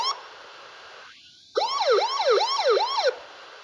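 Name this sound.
helicopter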